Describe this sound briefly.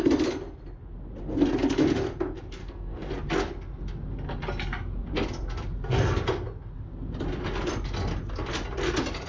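Irregular knocks and clanks of hand work on a steel log bunk resting on a flatbed trailer's wooden deck, over a steady low rumble.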